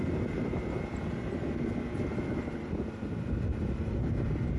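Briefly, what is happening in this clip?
Side-by-side UTV engine and drivetrain running steadily while driving on the trail, with a thin, steady high whine over the rough low rumble.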